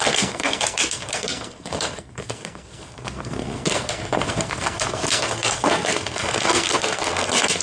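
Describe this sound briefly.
Action-figure packaging being opened by hand: cardboard box and clear plastic tray rustling and crinkling.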